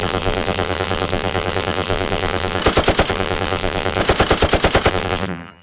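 A loud, rapid, even rattle of about ten strokes a second, like machine-gun fire, that fades out near the end.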